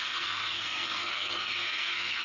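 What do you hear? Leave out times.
Sliding panel saw fitted with a ripping blade, ripping a thick timber board lengthwise: a steady cutting noise as the board is pushed through.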